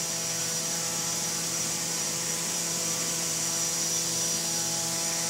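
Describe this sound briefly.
Drone-scale propeller and its electric motor on a thrust test stand running steadily at about 5000 RPM: a faint, even hum.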